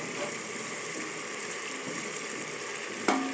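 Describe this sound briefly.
Mutton and masala sizzling in hot oil in an open pressure cooker, a steady frying hiss. A few sharp clicks and knocks come through it as chopped tomatoes are tipped in from a steel plate.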